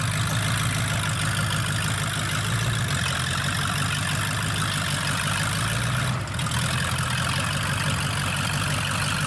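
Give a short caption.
Vintage tractor engine running steadily and loudly under load while it pulls a plough through the soil.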